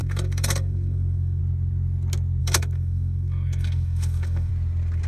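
Car driving on the road, heard from inside the cabin: a steady low engine and road drone that shifts slightly just after the start, with a few short sharp clicks over it.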